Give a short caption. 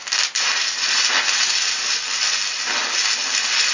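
Electric arc welding on the kiln's steel frame.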